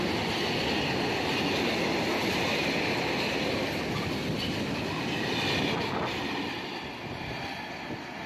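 Loaded bogie oil tank wagons rolling close past on steel rails, the wheel and rail noise dropping away about six and a half seconds in as the last wagon goes by and draws off.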